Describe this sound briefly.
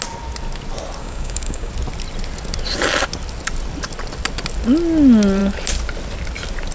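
Wood campfire crackling under a cooking pan and pot.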